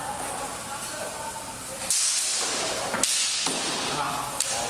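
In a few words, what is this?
sword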